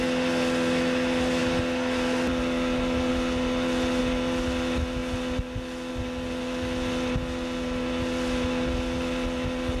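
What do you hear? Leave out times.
Outboard motor running at a steady speed with the boat under way, a constant unchanging drone.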